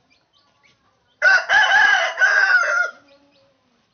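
A rooster crowing once, a loud multi-part cock-a-doodle-doo that starts about one and a half seconds in and lasts under two seconds.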